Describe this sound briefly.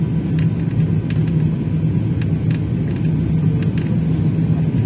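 Airliner cabin noise during landing: a steady low rumble of engines and airflow.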